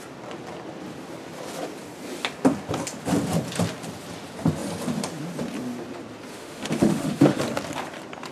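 Packaging being handled: cardboard and plastic wrap rustling and scraping, with scattered knocks, as the bundled hoses and cables of a newly unpacked washer-disinfector are moved about.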